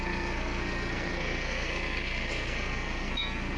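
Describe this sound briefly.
Backhoe loader's diesel engine running steadily, its speed holding even.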